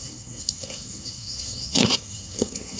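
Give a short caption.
Outdoor goat-yard ambience: a steady high-pitched hum, runs of short chirps, and scattered clicks and knocks.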